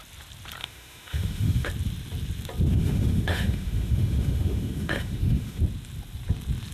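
Chopped vegetables frying in a large steel pan while a knife blade stirs them and scrapes against the metal, giving several sharp scrapes. Underneath runs a low rumble that grows louder about a second in.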